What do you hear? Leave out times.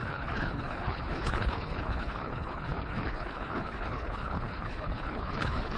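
Steady wind rush on the microphone of a bike-mounted action camera riding at about 19–20 mph, mixed with the rumble of wide 700x45c tyres rolling on a concrete road.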